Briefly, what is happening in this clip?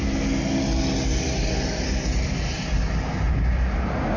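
Heavy road traffic on a wide city street.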